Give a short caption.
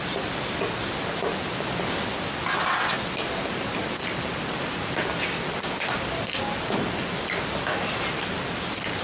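Close-miked eating sounds: scattered soft clicks and taps of a metal fork and the mouth while chewing soft bread.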